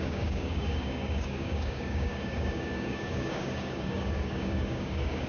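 Steady low background hum and rumble, with a couple of faint clicks about one and a half seconds in.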